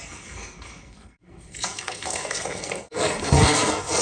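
Watery sloshing and bubbling of soup being stirred with a ladle in a pot as cornflour slurry is mixed in. It comes in three short pieces that get louder, with a dull knock about three and a half seconds in.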